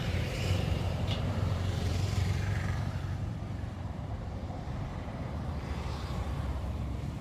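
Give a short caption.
Steady low rumble of wind buffeting the phone's microphone outdoors, with a few vehicles swishing past in swells that rise and fade.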